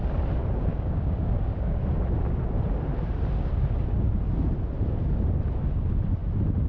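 Wind buffeting the GoPro microphone at downhill-skiing speed of about 50 km/h: a steady, heavy rumble, with the hiss of skis running over packed, tracked snow beneath it.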